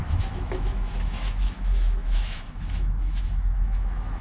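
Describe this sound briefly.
Hands working a rubber dust boot and piston into a brake caliper: soft rubbing, small taps and clicks at irregular moments over a low steady rumble.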